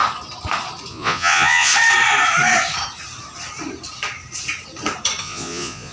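A rooster crowing once, starting about a second in and lasting about a second and a half.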